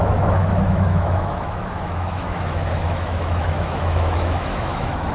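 Steady outdoor rumble with a low hum and a hiss above it, easing slightly about one and a half seconds in.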